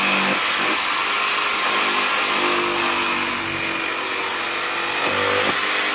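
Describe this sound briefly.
Handheld power saw running under load, its blade cutting through the plastic wall of a cooler, the motor pitch rising and falling as it bites.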